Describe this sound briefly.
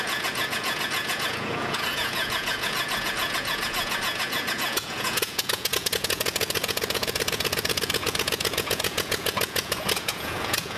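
Lycoming O-540 horizontally opposed six-cylinder aircraft engine running on a test stand, its propeller turning.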